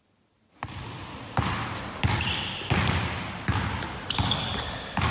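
Basketball dribbled hard on a hardwood gym floor, starting about half a second in, with about one bounce every three quarters of a second ringing in the large hall. Sneakers squeak on the floor between the bounces.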